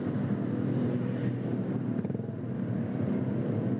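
Motorcycle engine running at low speed, a steady low pulsing, with cars passing close by.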